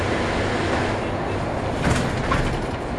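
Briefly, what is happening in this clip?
Scania-chassis Alexander Dennis Enviro 300 single-deck bus heard from inside the saloon while under way: steady engine and road noise with a faint wavering whine.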